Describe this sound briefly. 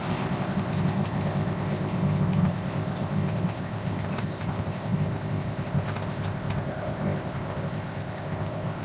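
Steady low hum with a hiss over it, unchanging in level.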